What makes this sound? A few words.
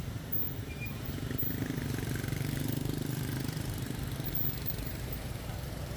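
motorbike traffic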